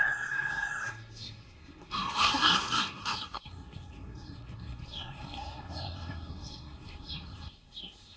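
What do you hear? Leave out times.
Small birds chirping continuously.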